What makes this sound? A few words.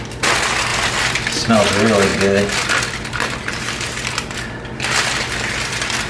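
aluminium foil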